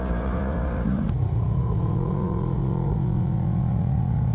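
Motorcycle engine running under load. Its revs drop about a second in, then hold steady at a lower pitch.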